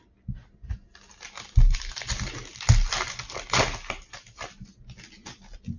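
Foil trading-card pack wrapper crinkling and tearing as the pack is ripped open, a dense crackle from about half a second in until near the end, with a couple of soft thumps.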